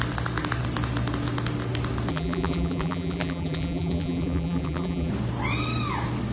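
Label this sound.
kitten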